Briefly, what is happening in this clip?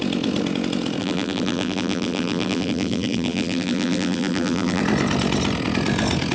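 Stihl MS 400 two-stroke chainsaw run at full throttle.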